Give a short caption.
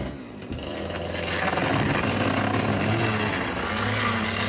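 Chainsaw engine running under load, its pitch rising and falling as it cuts.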